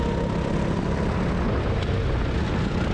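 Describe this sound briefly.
Sodi rental kart's engine running flat out on track, heard from on board; its pitch drops and climbs again several times as the driver lifts for corners and accelerates out of them.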